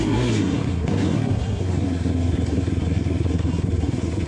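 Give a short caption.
Kawasaki KFX 450R quad's single-cylinder four-stroke engine running while riding, the revs rising and falling with the throttle.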